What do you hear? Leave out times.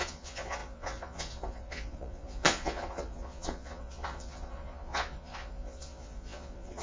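Irregular clicks, taps and knocks of metal guitar hardware being handled as the bridge is worked loose and taken off an electric guitar.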